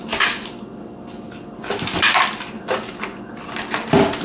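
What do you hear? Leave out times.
Lopper blades biting through hard chaga mushroom in a foil pan.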